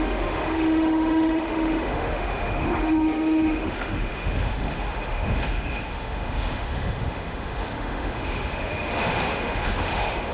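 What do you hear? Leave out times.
City street traffic heard from a bicycle riding beside tram tracks.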